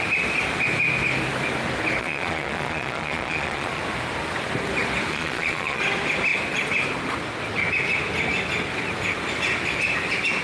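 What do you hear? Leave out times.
Young ducks peeping: repeated high chirps in runs.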